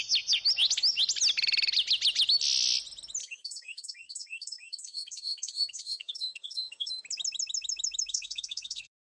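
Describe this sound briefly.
Canary–goldfinch mule (a canary × European goldfinch hybrid) singing: long phrases of fast trills and rapidly repeated chirps, broken by three short pauses.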